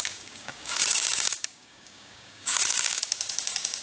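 Airsoft rifle firing rapid bursts: a single shot just after the start, then two bursts of about half a second each, about one second and about two and a half seconds in, at roughly fifteen to twenty shots a second.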